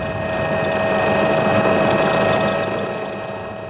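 Firefighting helicopter hovering low over water to fill its suspended bucket: a steady engine whine over the hiss of rotor wash on the water, fading away near the end.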